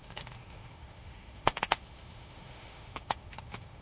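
Scattered short, sharp clicks or taps in a quiet background: one about half a second in, a quick run of three near two seconds, and a few more just after three seconds.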